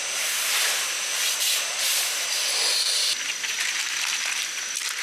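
Steady hiss of heavy rain pouring down, with a few sharp crackles near the end.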